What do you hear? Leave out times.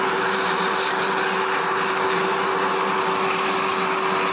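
Vacuum cleaner running steadily with a constant hum, its hose nozzle sucking stale coffee grounds out of the opened burr chamber of a commercial espresso grinder.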